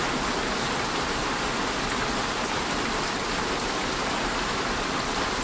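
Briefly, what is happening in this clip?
Steady rain falling, an even, unbroken hiss with no pauses or changes in strength.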